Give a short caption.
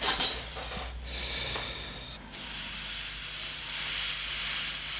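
Gravity-feed airbrush spraying paint in long passes, a steady airy hiss that stops and restarts several times as the trigger is released and pulled again between passes.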